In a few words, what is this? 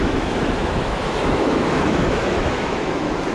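ocean waves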